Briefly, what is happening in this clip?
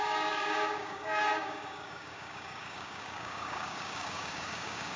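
Horn of a KAI diesel locomotive giving several warning blasts as the train approaches.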